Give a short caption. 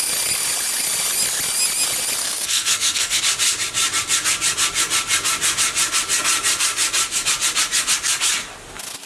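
Wood being sanded: a cordless rotary tool with a small sanding drum whines and pulses as it works over a wooden cylinder.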